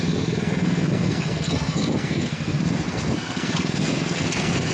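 A motorcycle engine running steadily at low revs, with a rough, even hum.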